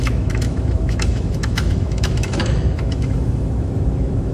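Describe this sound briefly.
Irregular clusters of small sharp clicks and taps from a hand tool and screws against a tubular stool frame as it is screwed together.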